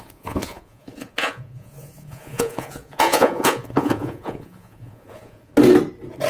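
A metal trading-card collector's tin and its lid being handled: a run of light knocks, clinks and scrapes, with louder clatters about three seconds in and again about five and a half seconds in.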